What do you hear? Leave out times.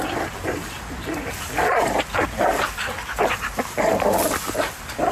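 Two Belgian Malinois hanging from and tugging at a suspended rope toy, giving many short, pitched vocal sounds in quick succession while they bite and pull.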